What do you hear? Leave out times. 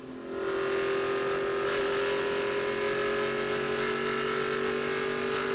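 Aston Martin Vantage GT4's V8 engine heard inside the race car's cabin at full throttle at high speed, its note climbing slowly as the car pulls in a high gear.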